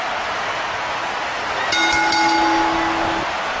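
A wrestling ring bell struck a few times in quick succession about two seconds in, its ringing tone fading over about a second and a half: the bell signalling the start of the match. Before it there is a steady hiss.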